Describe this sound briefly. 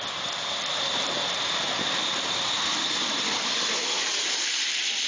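AMX attack jets' Rolls-Royce Spey turbofans running at takeoff power.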